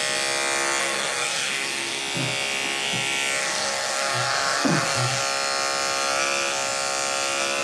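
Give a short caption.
Electric dog-grooming clipper fitted with a skip-tooth blade, running with a steady buzzing hum as it shaves through a dog's heavily matted coat.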